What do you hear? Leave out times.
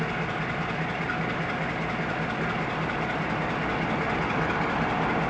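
Class 42 'Warship' diesel-hydraulic locomotive's twin Maybach diesel engines idling steadily.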